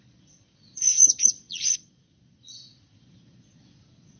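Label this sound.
parrot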